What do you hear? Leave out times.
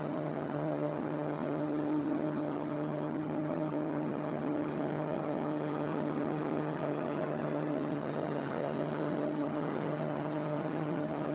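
ÖBB class 1144 electric locomotive running in along the station track at the head of a double-headed train, growing steadily louder as it draws close. Its noise carries a steady two-note electric hum.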